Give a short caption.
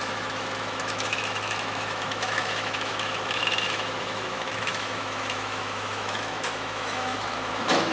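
Steady hum of idling construction machinery.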